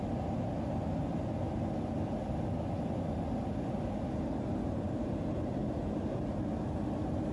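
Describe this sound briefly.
Steady engine and airflow noise inside the cabin of a Boeing 767-300ER in flight, heard from a window seat over the wing.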